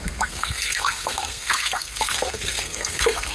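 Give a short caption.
Water and slush in an ice-fishing hole trickling and splashing as a hand works in it, with many small irregular clicks and little bubbling drips.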